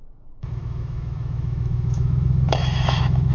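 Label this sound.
car engine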